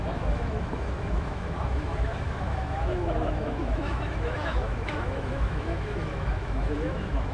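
Several people talking at once in the background, overlapping chatter with no single clear voice, over a steady low rumble.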